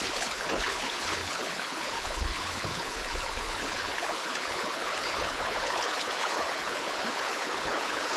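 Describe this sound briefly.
Shallow rocky stream running over stones, a steady rush of flowing water.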